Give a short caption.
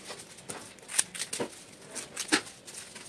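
Scattered sharp clicks and light rustling from handling the leaf-wrapped rice packets.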